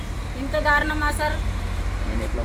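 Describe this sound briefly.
A woman speaking Telugu in short bursts, over a steady low background rumble.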